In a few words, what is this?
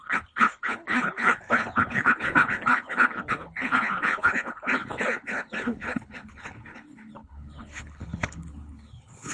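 duck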